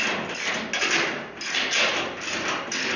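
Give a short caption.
Socket ratchet clicking in repeated back-and-forth strokes as it tightens a lower control arm pivot bolt, the nut held with a wrench.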